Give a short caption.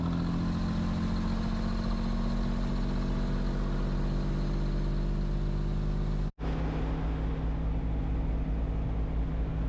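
Brockway 260 truck's diesel engine heard from inside the cab while driving on the highway: a loud, steady drone mixed with road noise.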